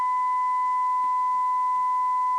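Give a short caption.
Steady single-pitch test tone from the Audioline PT345 CB receiver's audio output, recovered from the signal generator's modulated S9 test signal.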